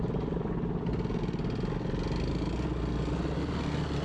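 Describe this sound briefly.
Motorcycle engine running under way on a rough trail, its pitch shifting as the throttle changes, with a low rumble of wind and road noise on the mic.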